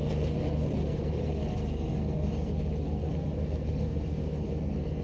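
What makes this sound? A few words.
tractor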